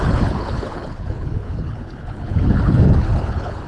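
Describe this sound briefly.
Small waves washing over a shallow shore, with wind gusting against the microphone in a low rumble.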